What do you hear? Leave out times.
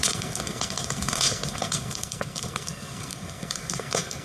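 Fork and knife clinking and tapping on a plate while food is cut up and eaten: a string of sharp, irregular clicks.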